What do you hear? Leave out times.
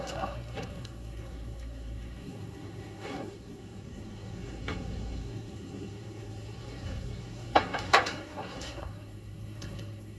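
Vehicle engine running at low speed as a Chevrolet Tahoe creeps up metal ramps onto a flatbed trailer, with several clunks and knocks from the ramps and trailer deck.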